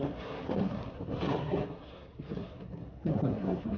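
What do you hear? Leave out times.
Large brown paper bag and a plastic bag rustling and crinkling in a few short bursts as packages are pulled out of them.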